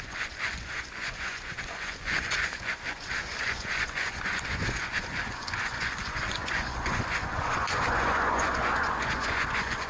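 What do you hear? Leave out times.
Camera worn on a walking dog's collar.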